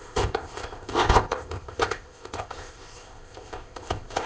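Phillips screwdriver turning screws out of a Dyson V10 vacuum's plastic housing, with the unit handled in the hands: scattered small clicks and scrapes, a cluster of them about a second in.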